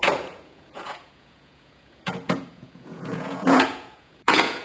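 A fingerboard clattering on a hard wooden surface: a string of separate sharp clacks and short rattles as the small deck and wheels hit down and roll. The loudest clack comes about four and a half seconds in.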